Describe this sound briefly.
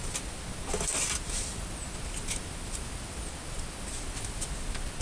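Scattered light clicks and knocks of plastic and metal parts being handled and unclipped inside a Power Mac G5's aluminium case, a few sharper knocks among them.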